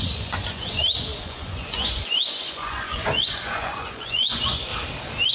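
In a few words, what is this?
bird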